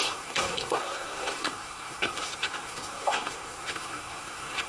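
Irregular light metallic clicks and taps of gloved hands working a nut and bolt on a car's rear suspension, about half a dozen over a few seconds.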